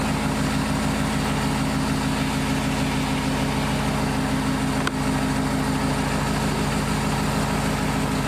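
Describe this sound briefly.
Ford F-350 Super Duty pickup's engine idling steadily.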